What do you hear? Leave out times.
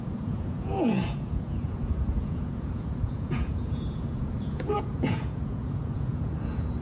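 A boulderer grunting and exhaling with effort while pulling through hard moves.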